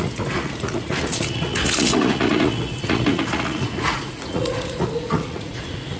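Washed Gobindobhog rice and its water tipped from a steel bowl into a pot of boiled moong dal: irregular splashes and pattering as the grains and water drop in.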